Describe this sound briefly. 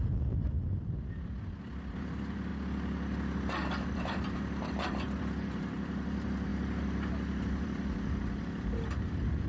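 Canadair CT-133 Silver Star jet trainer's Rolls-Royce Nene turbojet running in flight, a steady loud drone.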